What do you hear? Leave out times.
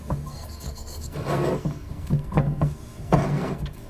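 Small hand chisel scraping over a set Ultracal 30 gypsum-cement face cast, cleaning off excess material.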